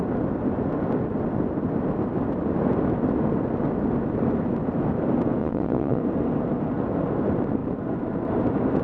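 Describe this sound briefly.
Kawasaki KLR650's single-cylinder engine running steadily at cruising speed, mixed with wind rush over the helmet-mounted camera.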